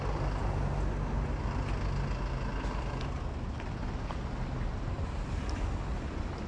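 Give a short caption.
Street traffic: vehicle engines running and cars passing on the road beside the sidewalk.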